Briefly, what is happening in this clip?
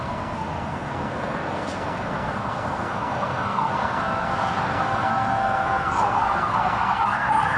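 Emergency vehicle siren, first rising and falling slowly.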